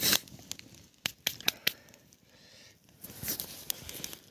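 Small campfire of dry twigs and brush crackling, with several sharp pops between one and two seconds in and louder spells of crackling near the start and again toward the end.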